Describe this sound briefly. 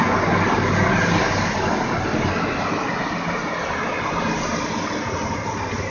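ADAC rescue helicopter's turbine engines spooling down on the pad after landing.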